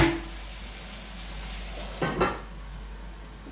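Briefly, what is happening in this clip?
Steak frying in hot oil in a pan, a steady sizzle.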